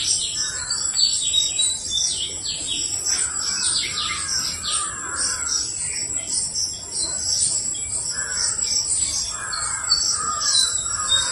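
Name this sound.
crow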